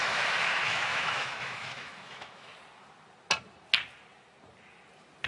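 Audience applause dying away. About three and a half seconds in, a snooker cue tip strikes the cue ball with a sharp click, and under half a second later the cue ball clicks against a red. A fainter ball click follows near the end.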